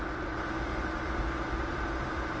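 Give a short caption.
Steady electrical hum and hiss from running computer equipment, with several constant tones and no bird calls.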